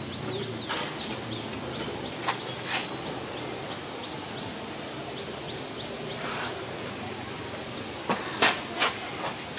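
Outdoor background noise with a string of faint, short, high chirps and a few sharp clicks: two about two and a half seconds in, and a quick cluster of three near the end.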